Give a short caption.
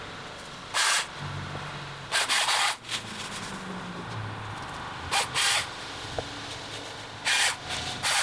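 About ten short, sharp bursts of cutting and rustling noise, some in quick pairs, as small leafy branches are cut with a Husqvarna electric chainsaw and pulled away. A low steady hum runs underneath.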